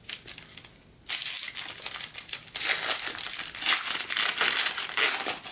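A trading card pack's wrapper being torn open and crinkled by hand: a run of crackling, with louder stretches starting about one and about two and a half seconds in.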